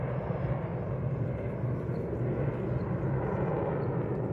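Jet aircraft of an aerobatic formation flying past in a smoke-trailing pass, a steady deep engine rumble.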